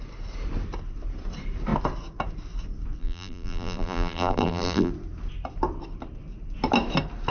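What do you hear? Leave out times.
Scattered light metallic clinks, taps and rubbing of hands fitting a new canister filter onto a John Deere tractor engine that is not running.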